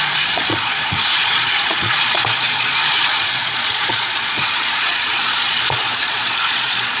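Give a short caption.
Oil sizzling steadily as texturized vegetable protein fries in a pan with garlic and onion. Scattered clicks and a few louder taps come from a plastic rice paddle stirring and scraping against the pan.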